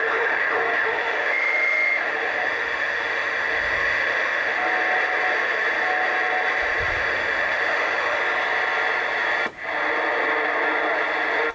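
Cobra 148 GTL CB radio speaker giving a steady rush of static from atmospheric skip, with faint whistling carrier tones in it. The hiss cuts out briefly twice near the end as the channel selector is clicked from 27 toward 29.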